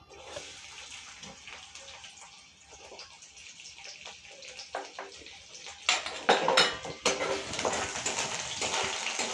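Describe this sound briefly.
Cooking oil sizzling in a steel kadai on a gas stove, growing louder.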